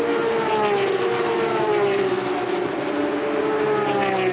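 Several Porsche 911 GT3 Cup race cars' flat-six engines running hard, nose to tail, their overlapping notes sliding slowly down in pitch and back up again.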